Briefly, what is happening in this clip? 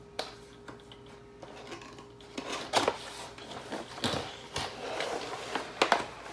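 Toy game box being opened and its packaging handled.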